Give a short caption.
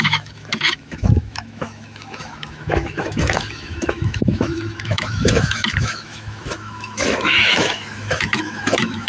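Footsteps and rustling while walking through brush, with irregular clicks and knocks at uneven intervals.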